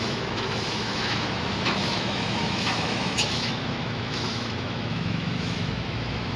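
Road traffic: steady engine and tyre noise from passing vehicles, including a motorcycle going by close.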